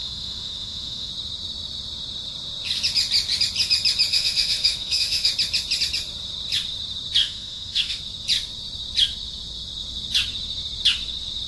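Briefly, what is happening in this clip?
A steady, high-pitched insect drone.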